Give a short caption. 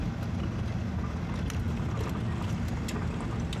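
Engine and road noise heard from inside a moving vehicle.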